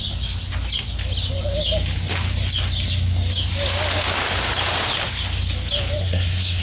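Small birds chirping: short high chirps repeated irregularly, one or two a second, with patches of rustling noise.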